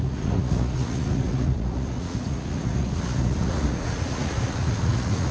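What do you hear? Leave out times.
Outboard engine of a Cobia 237 center-console boat running under way, a steady drone with wind buffeting the microphone and water rushing along the hull.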